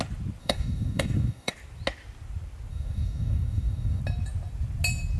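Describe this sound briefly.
Repeated chopping.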